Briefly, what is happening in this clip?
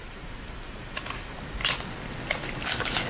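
Scattered light clicks and taps of plastic playset pieces and Play-Doh being handled, about half a dozen in all.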